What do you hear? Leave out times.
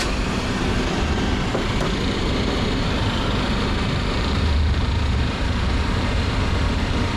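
Steady low rumble of a commercial kitchen.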